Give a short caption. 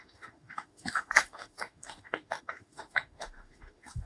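Close-miked chewing of a mouthful of food, a dense run of irregular wet clicks and light crunches.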